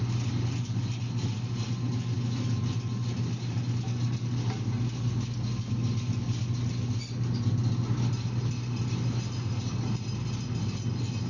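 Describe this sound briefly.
Motor-driven corn mill (molino) running steadily while it grinds squash seeds and maize with tomato, green chile and onion into a wet paste. It makes a loud, even hum with a constant grinding noise over it.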